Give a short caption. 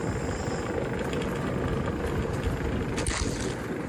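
Small electric scooter running over paving stones: a steady motor hum over tyre rumble, with a few sharp clicks.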